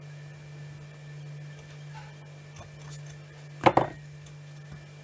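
Metal tweezers set down on a workbench about three and a half seconds in: a brief double clatter, the loudest thing here, over a steady low hum.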